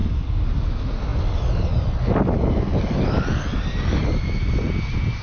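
Brushless electric motor of an RC car whining, rising in pitch as it speeds up from about two and a half seconds in and then holding a high note, over heavy wind rumble on the microphone; a short rush of noise comes just before the whine, and the sound falls away near the end.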